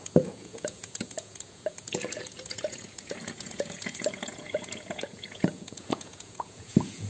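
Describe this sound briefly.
Hand-made soundscape of water sounds: irregular drips and plinks with pouring and trickling liquid, made with classroom materials to imitate an underwater sea scene.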